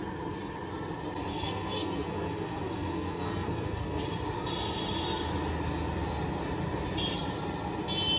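Rolls deep-frying in a large iron kadai of hot oil, the oil sizzling and bubbling steadily as a wire spider strainer turns them. The sizzle drops off sharply near the end as the rolls are lifted out of the oil. A few short high tones sound over it.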